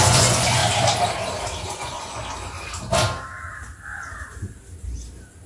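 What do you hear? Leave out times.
Water running from a tap into a vessel.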